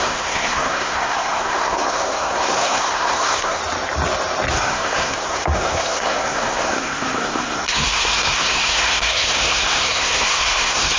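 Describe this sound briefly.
Marinated boneless chicken bubbling and sizzling in its juices in a wok, with a few faint clicks.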